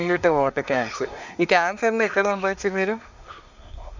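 A person's voice in a quick run of drawn-out, pitched syllables, stopping about three seconds in.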